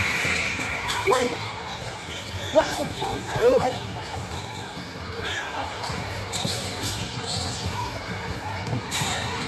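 Basketball game in a gym: sneakers squeak on the hardwood court several times in quick succession near the middle, each a short rising-then-falling squeal, while a ball bounces and spectators talk in the echoing hall.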